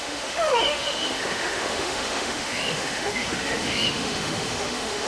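A few short high-pitched animal calls, each rising and then falling, over a steady rushing outdoor background noise.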